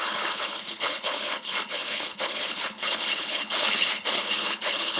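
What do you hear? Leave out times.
A wide hand-held scraping tool cutting into a wooden log spinning on a lathe.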